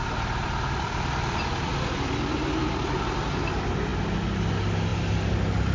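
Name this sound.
truck engine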